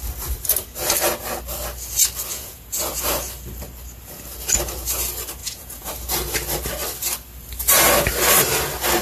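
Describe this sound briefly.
A new furnace draft inducer motor's housing being handled and turned over in the hands: irregular rubbing and scraping.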